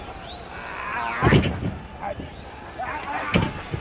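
Arena crowd yelling and jeering, with two sharp thuds from the wrestling ring about one and a half and three and a half seconds in, the first the loudest: blows and impacts landing during the match.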